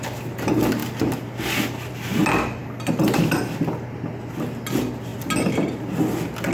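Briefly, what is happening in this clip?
Wooden knocks, clunks and paper-and-cardboard scuffing as a stack of plywood, cardboard and drying paper is slid into a wooden plant press and squared up between its threaded rods.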